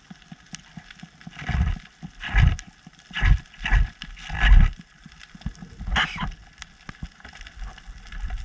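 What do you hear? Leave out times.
Muffled underwater sound: scattered knocks and rubbing in short clusters over a faint steady hiss, from a speargun's rubber bands being pulled and squeaked to lure snappers in.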